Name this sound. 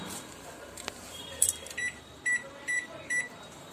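microwave oven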